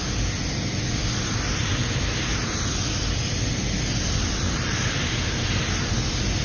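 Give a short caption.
Walcom Slim X Light 1.3 spray gun spraying clear coat at 2.4 bar.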